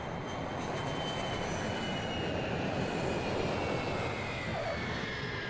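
Twin-engine jet airliner flying low overhead on its landing approach: a steady loud engine rush with a high whine that slowly falls in pitch.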